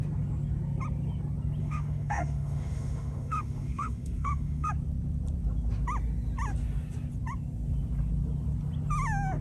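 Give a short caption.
Young puppies whimpering.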